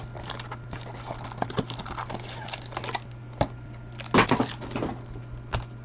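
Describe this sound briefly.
Wrapping and cardboard of a trading-card hobby box being torn open and foil card packs crinkling as they are handled, in irregular bursts of crackling. A steady low hum runs underneath.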